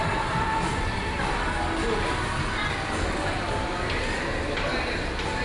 Tiantong Road, Shanghai - Shopping malls
Walking in the A small underground mall, Binaural recording, Zoom H6+ Soundman OKM II